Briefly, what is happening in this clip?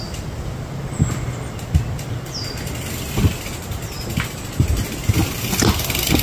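Loaded mountain bike being pushed over a rocky trail.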